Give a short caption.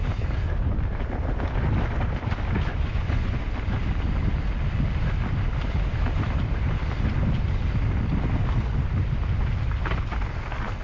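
Wind buffeting a helmet-mounted camera microphone, with tyres rumbling over a forest dirt trail on a fast downhill ride.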